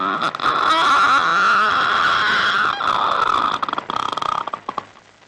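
A man's voice imitating a door creaking open by itself: one long, wavering, creaky squeak that trails off near the end.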